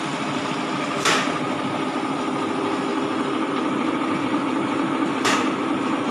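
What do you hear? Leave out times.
Kitchen knife chopping a fresh apple on a plastic cutting board.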